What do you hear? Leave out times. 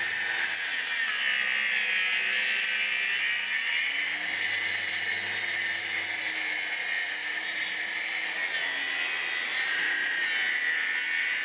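Corded Makita 5-1/2-inch trim saw running and cutting slowly along a curved line through deck boards. Its motor pitch dips and recovers several times as the blade loads up in the cut.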